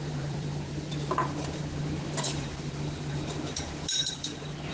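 A utensil knocking and scraping against the inside of a glass jar as salted lemon quarters are pressed down into it. There are a few separate clinks, the sharpest cluster about four seconds in, over a steady low hum.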